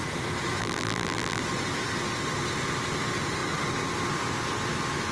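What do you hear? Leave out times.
Rice mill machinery running steadily while milling sun-dried palay into rice: a constant loud mechanical drone with a steady whine on top.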